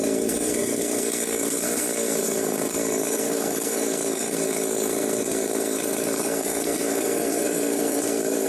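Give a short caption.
Ported Holzfforma G372XP two-stroke chainsaw running on its own without cutting.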